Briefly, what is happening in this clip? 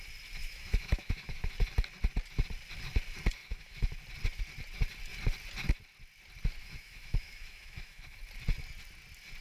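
Mountain bike descending rough, rocky singletrack: a fast, irregular run of low knocks and thuds as the bike and the rider-mounted camera are jolted over rocks and roots, over a steady hiss of tyres and rushing air.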